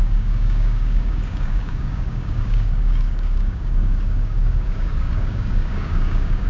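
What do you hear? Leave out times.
Car driving slowly, heard from inside the cab: a steady low engine and road drone with an even rushing noise over it.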